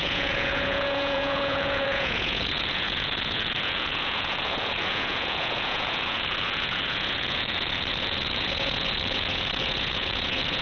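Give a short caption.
Electric pusher motor and propeller of a Multiplex EasyStar RC plane running in flight, heard from an onboard camera under heavy wind rush over the microphone.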